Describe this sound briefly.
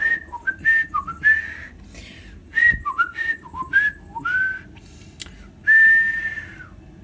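A person whistling a loose tune of short, clear notes that slide up and down.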